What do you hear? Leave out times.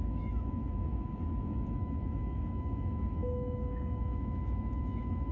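An airliner's jet engines at takeoff thrust, heard from inside the passenger cabin as the plane lifts off and climbs. A steady deep rumble runs under a constant high whine.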